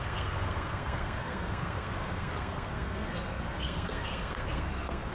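Backyard ambience: small birds chirping over a steady low background rumble. A few sharp steps or clicks come near the end.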